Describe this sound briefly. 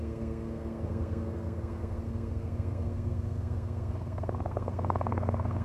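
Robinson R22 Beta piston helicopter on final approach during a practice autorotation (simulated engine failure).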